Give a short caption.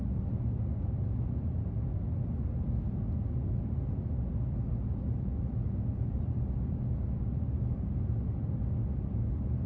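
Cabin noise of an Airbus A350's Rolls-Royce Trent XWB engines at takeoff thrust, heard from inside the cabin over the wing: a steady, loud low rumble of engine and airflow noise through lift-off and the initial climb.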